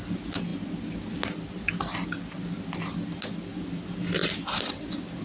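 A few sharp, light clicks and short soft rustles over a low steady hum.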